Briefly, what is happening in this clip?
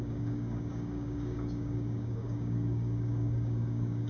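Steady low hum of fan-driven room equipment.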